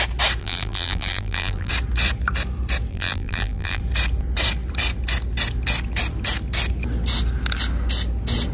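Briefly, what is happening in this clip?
Aerosol spray paint cans sprayed in many short bursts, each a brief hiss.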